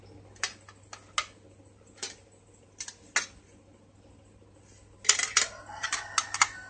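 Metal tin pencil case being handled. A few light taps and clicks come first, then a quick run of clinking, ringing metallic clicks near the end as the lid and base are knocked together and fitted shut.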